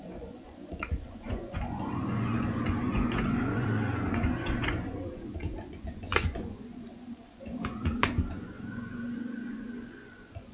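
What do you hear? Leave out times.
Scattered computer mouse clicks and keyboard key presses, faint and irregular.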